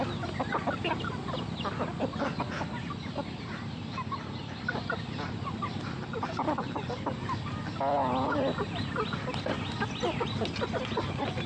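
A flock of chickens clucking and calling as they peck at grain in a feeding trough, with many quick taps of beaks on the feed. A longer wavering call comes about eight seconds in.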